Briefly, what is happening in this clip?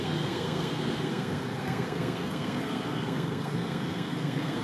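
Steady background noise, an even low rumble with hiss above it and no distinct events.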